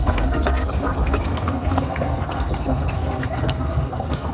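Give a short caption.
Thick beef stew simmering in a pot, bubbling with a steady run of small pops and blips.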